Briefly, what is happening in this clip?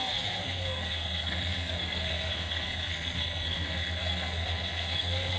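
A micro 72W rotary tool running with a cutting disc in its chuck: the small permanent-magnet DC motor whines, and its reduction gearbox is plainly heard.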